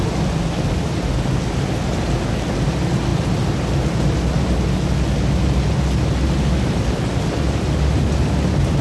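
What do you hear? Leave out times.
Heavy rain falling steadily on a wide street, with a low rumble underneath.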